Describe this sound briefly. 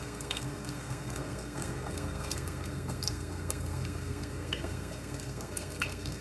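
Tortilla sizzling in a thin layer of hot oil in a stainless steel frying pan, a steady hiss with scattered crackles and clicks; the tortilla is only being softened in the oil, not browned.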